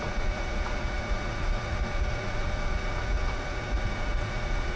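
Steady electrical mains hum with a faint hiss and several thin, steady high-pitched tones underneath.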